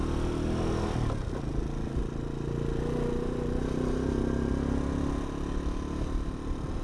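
Keller 110 motorcycle's small single-cylinder engine running under way, its note dipping about one and a half seconds in and then climbing steadily as it pulls, over low wind rumble on the microphone.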